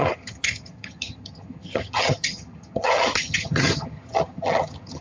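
A cardboard trading-card hobby box being handled: lifted, set down on a glass counter and worked at by hand, giving a string of sharp taps and clicks with short scraping rustles of cardboard.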